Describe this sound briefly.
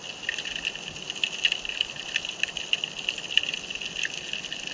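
Underwater ambience in shallow seawater picked up by a GoPro.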